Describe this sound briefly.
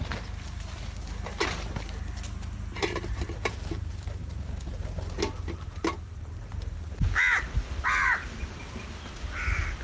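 Crows cawing.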